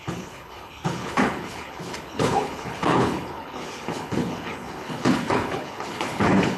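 Gloved punches and kicks landing during kickboxing sparring: irregular sharp slaps and thuds of padded gloves and shin guards against gloves and bodies, some closely paired. The hardest hits fall about three seconds in and again between six and seven and a half seconds.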